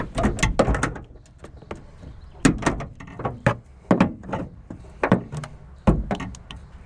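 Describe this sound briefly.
Hand ratchet and socket working the 14 mm rear strut top-mount nuts, breaking them loose: a string of sharp, irregular clicks and metal knocks.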